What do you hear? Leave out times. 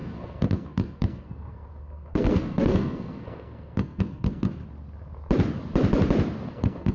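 Riakeo 'Shameless' 101-shot, 30 mm F2 firework compound firing: clusters of sharp shot reports and aerial bursts, each cluster trailing off in a fading hiss.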